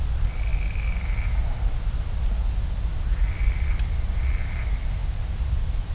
Berlin, Buch, Mittelbruch / Torfstich - wetland, nature reserve
23:00 Berlin, Buch, Mittelbruch / Torfstich 1
Deutschland, 18 June 2020, 23:00